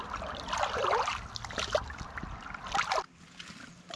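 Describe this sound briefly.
A soft collapsible water bag for a Katadyn BeFree filter being filled by holding it under a creek's surface, water gurgling and bubbling into it in two louder swells, over the steady rush of the stream.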